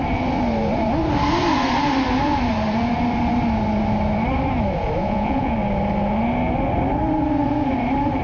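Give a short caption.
FPV quadcopter's brushless motors and propellers whining, the pitch rising and falling constantly with the throttle as it flies.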